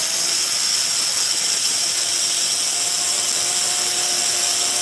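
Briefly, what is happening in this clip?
Battery-powered electric tobacco grinder spinning its blade in an empty clear cup: a steady, high-pitched whirring motor at full speed.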